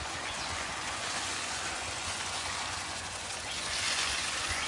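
Beaten eggs sizzling as they are poured onto a hot ceramic-coated griddle plate at about 400 degrees, a steady, fairly quiet frying hiss.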